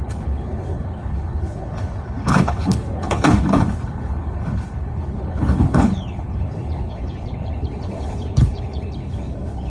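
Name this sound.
logs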